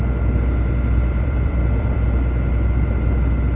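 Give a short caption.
Firefighting helicopter in flight, a steady drone of rotor and engine with a constant high whine.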